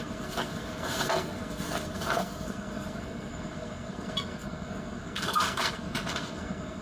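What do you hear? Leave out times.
Scrap computer motherboards clattering and knocking as they are put into a woven plastic sack, with the sack rustling as it is handled.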